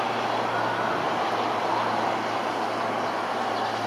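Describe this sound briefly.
Steady outdoor rush of distant road traffic and city noise, with a low steady hum underneath.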